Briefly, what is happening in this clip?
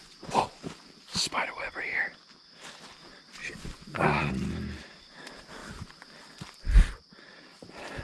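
Footsteps of people walking through forest undergrowth: an irregular run of short steps.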